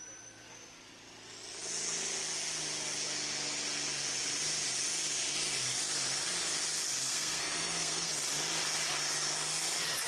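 Pro Field class pulling tractor's diesel engine at full power as it drags the sled, with a high whine above the engine note. It comes in about one and a half seconds in, holds with a slightly wavering pitch, then breaks off about nine and a half seconds in with several sharp knocks as the pull ends.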